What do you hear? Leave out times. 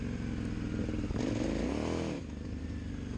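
KTM 990 Adventure R's V-twin engine pulling hard and backing off again and again, its pitch rising and falling through the gears.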